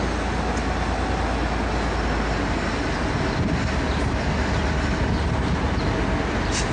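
V/Line N class diesel locomotives running as they approach at a distance: a steady low engine drone over rail noise, with a few knocks past the middle and a sharp click near the end.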